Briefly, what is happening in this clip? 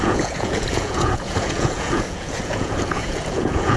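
Continuous rushing and splashing of rough river water around a kayak, with many short irregular splashes and wind buffeting the microphone.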